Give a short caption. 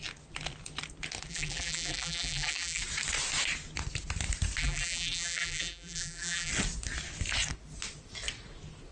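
Irregular crinkling and crackling rustles, many small sharp crackles in clusters, typical of an ASMR handling trigger.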